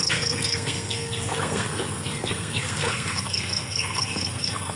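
Birds chirping in short falling calls, with a fast run of about eight high repeated notes heard twice, at the start and again past the middle.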